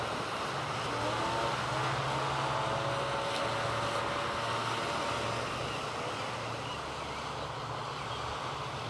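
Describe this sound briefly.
Small waves breaking and washing up on a sandy beach: a steady rush of surf with a low rumble underneath.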